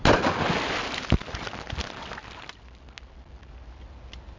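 A single sharp blast hits an apple on the water. It is followed by about two and a half seconds of spray and apple fragments raining down onto the surface, then a few scattered small splashes.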